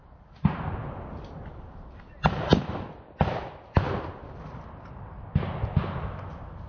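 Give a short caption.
Reenactors' blank-firing rifles shooting: about eight sharp shots at irregular intervals, each trailing off in an echo.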